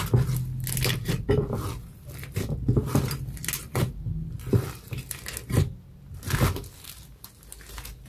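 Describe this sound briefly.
Thick black slime studded with beads being stretched, folded and squeezed by hand: irregular sticky crackling and popping.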